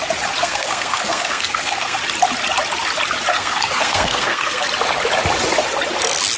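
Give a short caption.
Small mountain creek trickling and burbling over rocks in a shallow riffle, steady throughout.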